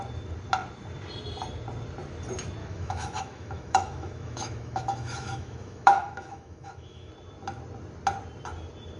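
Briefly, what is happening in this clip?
A spatula tapping and scraping against a non-stick kadhai while butter melts in it.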